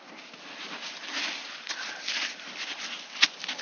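Footsteps crunching through deep snow, uneven and swelling in the middle, with a few sharp clicks near the end.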